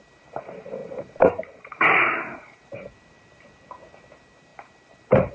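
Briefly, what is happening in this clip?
A man drinking, with sharp knocks from the small bottle and glass being handled and a short breathy exhale after a swallow.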